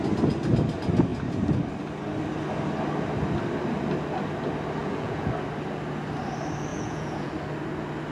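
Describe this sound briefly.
Electric multiple-unit train running past.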